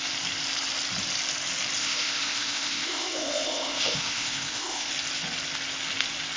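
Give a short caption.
Ground tomato-onion paste frying in hot oil in a steel kadai, sizzling and bubbling steadily while it is stirred with a metal spatula.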